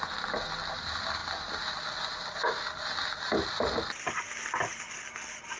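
Fried rice with noodles and bean sprouts sizzling in a non-stick wok as it is stir-fried with a spatula, the spatula scraping and knocking against the pan several times.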